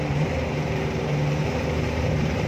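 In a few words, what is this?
car engine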